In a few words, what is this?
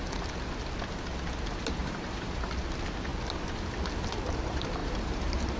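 rain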